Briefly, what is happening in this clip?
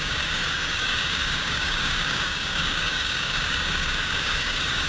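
Car engine revving up as it pulls away.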